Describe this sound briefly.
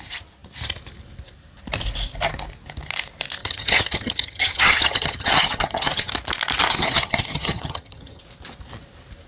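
Foil wrapper of a Yu-Gi-Oh! booster pack being torn open and crinkled.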